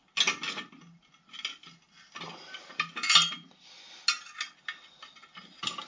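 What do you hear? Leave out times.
Scattered metallic clinks, taps and scrapes of wrenches working on a furnace's gas burner manifold as its small propane burner orifices are unscrewed.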